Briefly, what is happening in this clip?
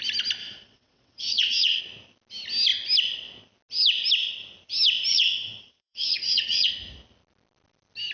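Domestic chick peeping.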